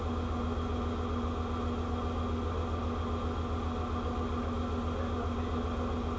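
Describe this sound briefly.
Steady drone of a ship's machinery, a low hum with several fixed higher tones over it that does not change in level or pitch.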